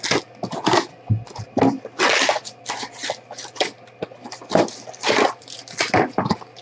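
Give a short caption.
Foil-wrapped Bowman Chrome trading card packs crinkling and rustling, with cardboard scraping, as a hobby box is opened and the packs are pulled out and stacked. The sound comes in many short, irregular bursts.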